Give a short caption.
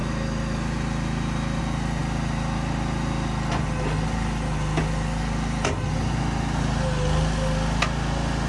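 Small engine of a Chinese-made stand-on mini track loader running steadily at constant speed as the machine moves.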